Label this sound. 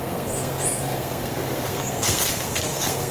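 footsteps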